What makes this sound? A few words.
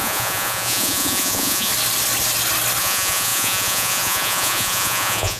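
water faucet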